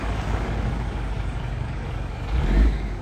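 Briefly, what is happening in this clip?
Heavy logging truck's engine running.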